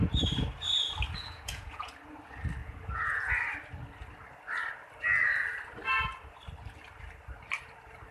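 A bird calls several times, in short repeated cries, against the splash and slosh of water as a hand reaches into the fish tank and moves among the dead fish.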